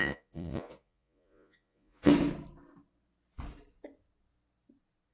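A woman laughing hard in short separate bursts with near-silent gaps between them; the loudest burst comes about two seconds in.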